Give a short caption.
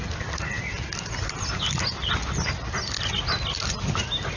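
Cavalier King Charles Spaniel puppies playing: many light clicks and rustles at irregular intervals.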